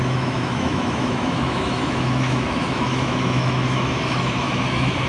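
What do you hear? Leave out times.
Commuter electric multiple unit standing at the platform, its onboard equipment humming steadily with the hum cutting out and back in a few times.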